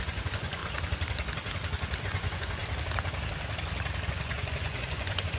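Engine of a gold-mining suction pump running steadily, heard as a continuous low drone, with a steady high-pitched whine above it.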